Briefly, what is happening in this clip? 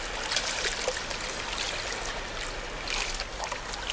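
Water running and trickling steadily, with brief louder splashy surges now and then over a faint low hum.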